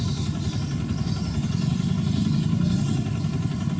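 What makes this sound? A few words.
engine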